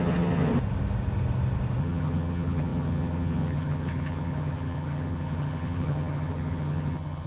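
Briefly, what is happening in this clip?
Semi truck's diesel engine running, heard from inside the cab as the truck creeps along.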